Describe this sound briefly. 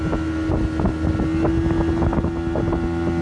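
A small motorboat's engine running steadily under way, with many short knocks throughout.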